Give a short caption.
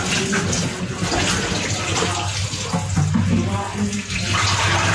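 Water running from a kitchen tap into the sink, splashing against a bowl.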